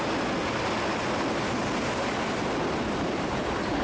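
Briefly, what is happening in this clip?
Osaka Metro Midosuji Line train running past a station platform.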